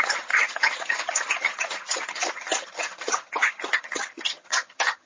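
Small audience applauding, the clapping thinning out to a few scattered, separate claps near the end.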